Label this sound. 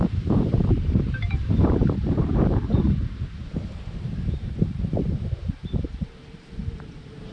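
wind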